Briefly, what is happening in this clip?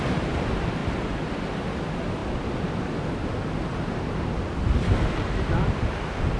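Sea waves breaking and washing over shoreline rocks, with wind buffeting the microphone.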